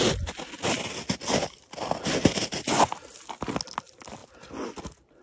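Footsteps crunching in snow at a steady walking pace, louder in the first three seconds and fainter after that.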